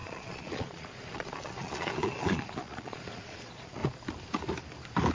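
Knives and leather sheaths being handled in a plastic tool box: scattered knocks and rattles, with a louder clatter near the end.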